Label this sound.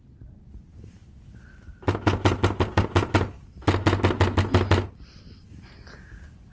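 door knocking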